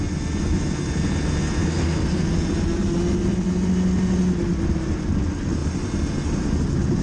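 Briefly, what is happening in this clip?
Racing kart engine heard close from onboard, held at high revs.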